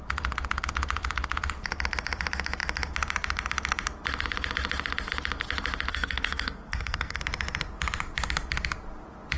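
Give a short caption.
Typing on a Space65 R3 mechanical keyboard with an FR4 plate, plate and case foam, lubed Divinikey Saru tactile switches and GMK keycaps: a rapid stream of keystroke clacks.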